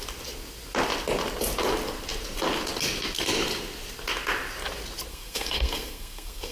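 Footsteps crunching and scuffing on fallen plaster and paint debris, irregular. A dull thump comes about five and a half seconds in.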